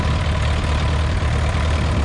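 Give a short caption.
Cessna 140A's four-cylinder engine and propeller running steadily at low taxi power while the plane taxis.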